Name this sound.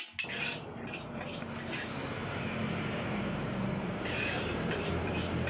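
wok spatula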